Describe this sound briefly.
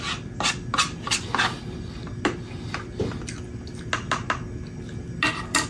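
Spoon scraping and clicking against a cup of soup while eating, a scattered string of short, light clicks and scrapes.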